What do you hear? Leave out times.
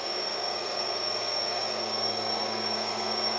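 Hot-air rework station switching on and blowing.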